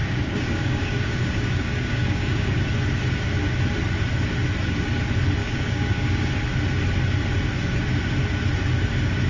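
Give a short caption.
1968 Scharpf Elektronica 2920 washing machine running through its boil-wash programme, its motor giving a steady low hum.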